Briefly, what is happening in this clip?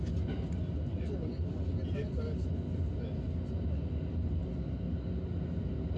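Steady running noise of a Tokaido Line train at speed, the rumble of wheels on rails heard from inside a double-deck Green car.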